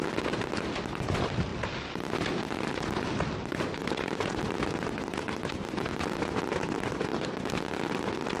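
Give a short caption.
Setti Fireworks aerial shells bursting in a dense, rapid barrage, the reports running together almost without a gap after an abrupt start.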